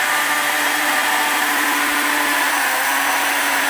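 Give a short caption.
Battery-powered electric chainsaw running continuously as it cuts through a mossy branch, its whine sagging in pitch now and then as the chain bites into the wood.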